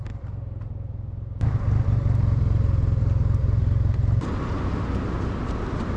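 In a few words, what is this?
scooter engine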